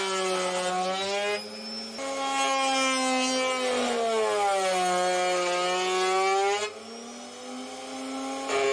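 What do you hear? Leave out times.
Table-mounted wood router running and cutting birch plywood, rounding over the catapult frame's edges. Its whine sags in pitch and recovers again and again as the wood is pushed into the bit and the motor takes the load, with short lighter spells between passes.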